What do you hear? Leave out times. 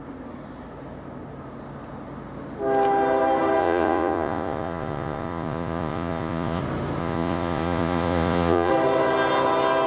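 A freight train's diesel locomotives approach and pass, sounding two horn blasts.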